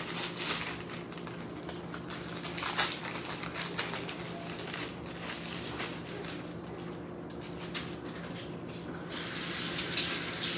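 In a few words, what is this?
water tap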